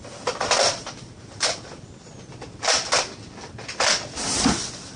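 Nerf foam-dart blasters being primed and fired: about six sharp clacks, the loudest about a second in and about three seconds in, with a longer scuffle near the end.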